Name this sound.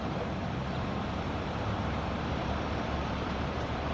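fire truck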